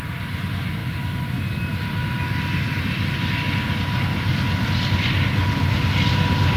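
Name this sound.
freight train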